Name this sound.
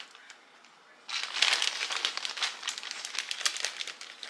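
plastic bag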